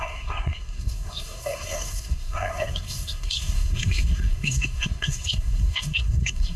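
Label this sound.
chick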